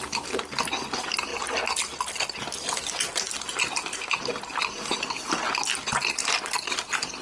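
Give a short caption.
Close-up eating sounds: Chapagetti black-bean noodles being slurped and sauce-glazed chicken drumsticks being chewed. Many short wet mouth clicks, with a few longer slurps in between.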